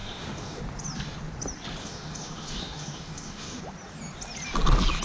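Small birds chirping and calling in short, quick, high notes, over a faint outdoor background. Near the end a louder burst of noise starts.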